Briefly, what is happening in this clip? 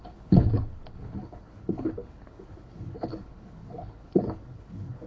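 Small waves lapping and slapping against the hull of a drifting inflatable boat, coming and going irregularly, with a few sharp low knocks.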